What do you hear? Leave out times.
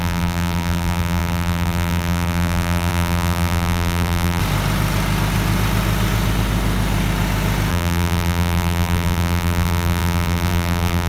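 SAME Frutteto 60 tractor's diesel engine running steadily while it drives a rear-mounted rotary tiller through the soil.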